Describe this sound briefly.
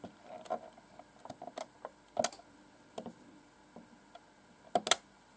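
Plastic push buttons on a clock radio clicking as fingers press and release them: a dozen or so scattered clicks and light taps.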